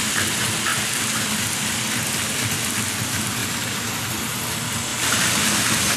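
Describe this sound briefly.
Battery-powered Plarail Advance toy trains running on plastic track: a steady whirring of their motors and gearboxes with the wheels rattling along the rails.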